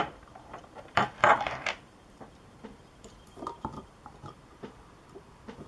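Clicks and knocks from handling small lab items on a wooden table: plastic bottle caps and a glass test tube. A cluster of louder knocks comes about a second in, then lighter scattered taps.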